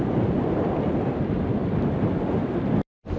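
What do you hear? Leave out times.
Wind rushing over the microphone on a sailboat, loud and steady.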